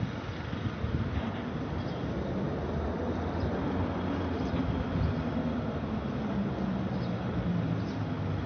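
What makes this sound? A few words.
traffic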